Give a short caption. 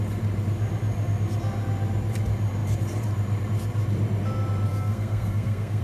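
A steady low hum, with a few faint soft taps over it.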